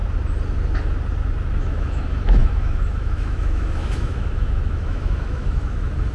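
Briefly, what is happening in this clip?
Street ambience: a steady low rumble of road traffic.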